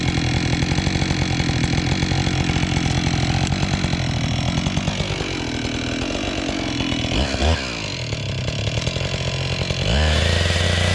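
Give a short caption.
Husqvarna 576 XP two-stroke chainsaw running steadily.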